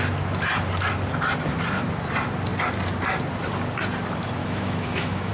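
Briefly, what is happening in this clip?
American pit bull terrier tugging and hanging on a spring-pole toy, making a low, continuous whining sound throughout. Many short sharp clicks and rustles are scattered over it.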